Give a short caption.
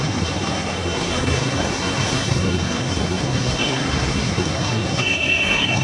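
Floodwater surging and splashing against a car driving through a flooded street, heard from inside the car, with wind on the microphone.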